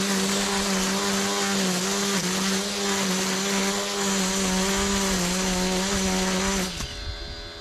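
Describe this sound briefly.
Makita cordless string trimmer spinning at a steady high whine while edging grass along a concrete path edge.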